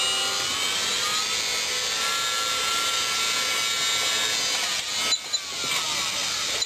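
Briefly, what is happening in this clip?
Homemade electric garden tractor's drive motor whining as it drives over a dirt mound, its pitch rising and falling with speed and load.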